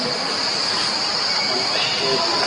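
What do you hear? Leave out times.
A steady high-pitched drone of insects in the forest, with a few short sharp taps.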